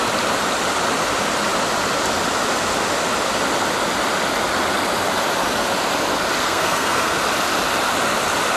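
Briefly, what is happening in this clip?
River water rushing steadily, an even, unbroken noise of flowing current.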